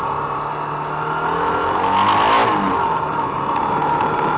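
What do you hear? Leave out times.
Mondial MH Drift motorcycle engine running while being ridden.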